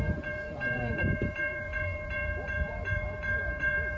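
Railway level-crossing warning bell ringing rapidly and evenly, about two and a half strokes a second, while the boom gate lifts. A low rumble and faint squeals run underneath.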